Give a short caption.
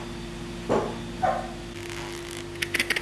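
Scissors cutting through cotton fabric in two runs of quick, crisp snips.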